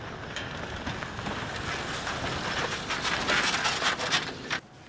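Four-wheel drive driving past close on a dirt bush track: engine and tyre noise building as it nears, then cutting off suddenly about four and a half seconds in.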